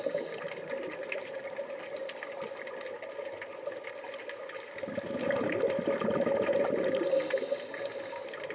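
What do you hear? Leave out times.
Scuba breathing heard underwater.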